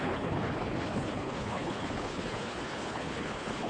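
Small ocean waves breaking and washing up the beach at the water's edge, a steady rush of surf that eases a little toward the end.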